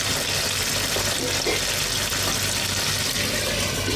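Meat, onion and tomato stew with added water sizzling steadily in a frying pan on a gas burner. Near the end there is one short clink as a glass lid is set on the pan.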